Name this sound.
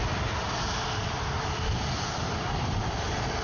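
jet engine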